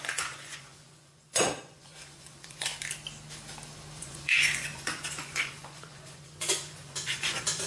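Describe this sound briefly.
Raw eggs being cracked one after another into a glass bowl: sharp taps and clinks against the glass, the crackle of shell being pulled apart, and eggs dropping into the bowl, with a few louder knocks among them.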